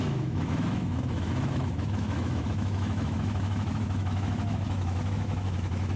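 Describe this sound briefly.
Roots-supercharged V8 of a 1,700 hp burnout car running loudly at idle while warming up.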